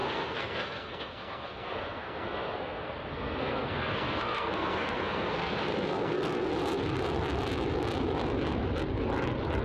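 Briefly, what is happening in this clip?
Eurofighter Typhoon fighter jets flying a demonstration, their twin EJ200 turbofans running loud and continuous.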